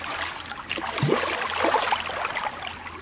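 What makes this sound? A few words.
stream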